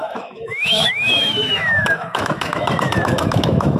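Sharp knocks in quick succession in the second half, from the ball and hands striking during a frontón handball rally. Before them comes a high call that glides up and then down.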